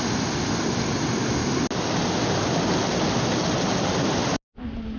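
Rushing water of a rocky stream running over boulders, a steady loud hiss. It breaks for an instant about two seconds in and cuts off near the end.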